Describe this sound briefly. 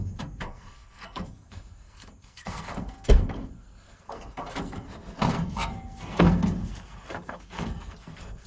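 Irregular knocks, clicks and scuffs of hand work on a truck's front end as a radiator hose and its band clamp are fitted.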